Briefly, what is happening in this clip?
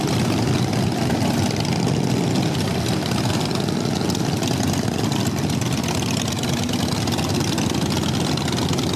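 Harley-Davidson V-twin motorcycles riding slowly past one after another in a continuous procession, their engines running steadily.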